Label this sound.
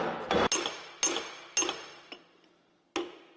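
hammer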